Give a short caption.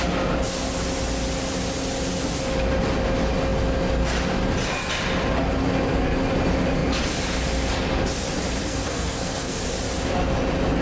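Samuel SMSB6VK30 ingot strapping machine and its conveyor running.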